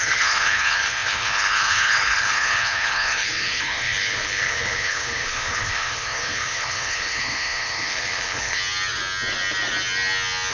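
Braun MGK3220 cordless hair trimmer, fitted with a number 1 guard, buzzing steadily as it is run through short hair on a man's head. Its pitch dips slightly in the middle of the pass.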